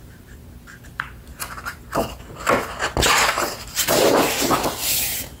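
Paper page of a hardcover picture book being turned: a few soft ticks, then crinkling and rustling for about three seconds, loudest a little past the middle.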